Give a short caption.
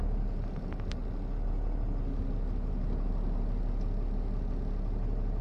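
Five-ton truck's engine running, heard from inside the cab.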